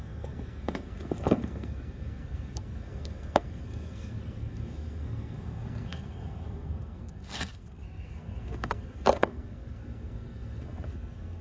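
Handling noises at a car's open door while a coiled power cord is pulled out of its plastic bag: a few sharp knocks and clicks, two of them louder, over a steady low rumble.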